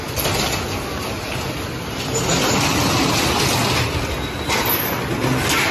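Outdoor street ambience heard while walking: a noisy rumble swells about halfway through and fades again, with a couple of sharp clicks near the end.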